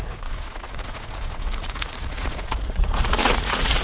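Mountain bike tyres rolling over loose gravel and stones, a crunching crackle with a few sharp clicks, growing louder over the last second as the bike comes close.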